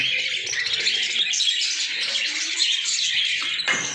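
A flock of budgerigars chattering and chirping continuously in the aviary, with a sharp click just before the end.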